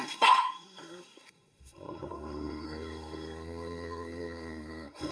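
A small brindle dog gives one loud, sharp bark about half a second in. Then, from about two seconds in, a German shepherd growls low and steadily for about three seconds.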